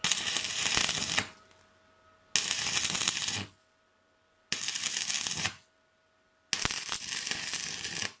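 Stick (MMA) arc welding on a steel mower cutter bar: four short bursts of arc crackle, each about a second long, with pauses of about a second between them, as a plate is tacked on in short runs.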